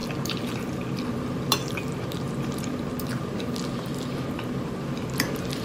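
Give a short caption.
A person chewing a mouthful of food with mouth closed: soft, wet mouth sounds and a few scattered sharp clicks over a steady low hum.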